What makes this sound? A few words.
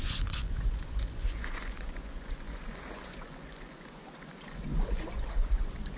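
fly reel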